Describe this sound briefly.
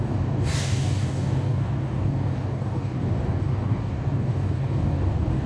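Cummins ISL9 diesel engine of a 2011 NABI 40-SFW transit bus running steadily, heard from on board.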